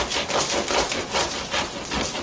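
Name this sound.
bread cutting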